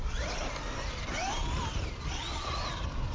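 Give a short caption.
Traxxas Maxx Slash RC short-course truck's brushless electric motor whining up and down in pitch over and over as the truck accelerates and slows.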